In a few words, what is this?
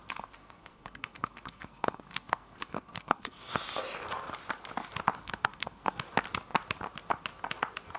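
calculator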